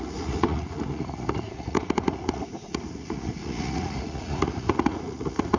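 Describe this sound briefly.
Fireworks bursting in the air.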